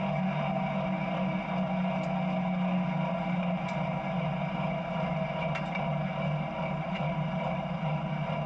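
Jet engine on the Bone Shaker jet semi truck running steadily at idle, heard loud and close from a camera mounted on the truck.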